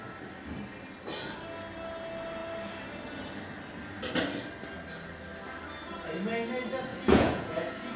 wien viii - hanslwirt
gasthaus schermer »hanslwirt«